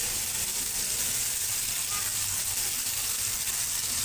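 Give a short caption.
Ground turmeric spice paste sizzling as it fries in oil in a pan, with a spatula stirring through it; the paste is being sautéed until fully cooked.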